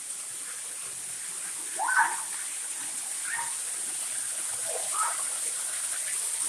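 Small cave waterfall trickling and splashing into a pool, with a few short high-pitched vocal calls over it, the loudest about one and a half seconds in.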